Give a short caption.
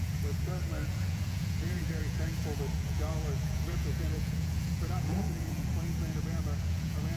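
Production sedan race car engines running steadily at low revs, a constant low rumble, with indistinct voices over it throughout.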